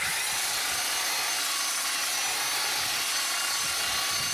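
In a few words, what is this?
jigsaw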